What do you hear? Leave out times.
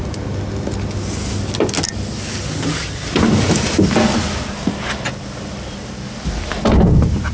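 Knocks, clicks and rustling as someone climbs into the rear crew cab of a Mercedes-Benz Sprinter van.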